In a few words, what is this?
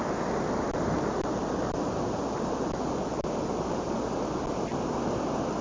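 wind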